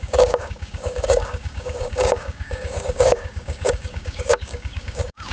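Steel chef's knife finely chopping onion on a wooden cutting board: irregular sharp knocks of the blade striking the board, the strongest about once a second with lighter taps between.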